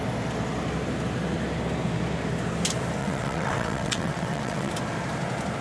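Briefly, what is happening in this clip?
Heavy truck's engine running steadily under load while overtaking, heard from inside the cab with road and wind noise.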